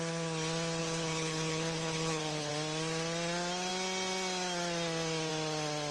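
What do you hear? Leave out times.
Husqvarna 372XP two-stroke chainsaw at full throttle under load, its hand-filed Oregon EXL chain cutting through a thick oak log.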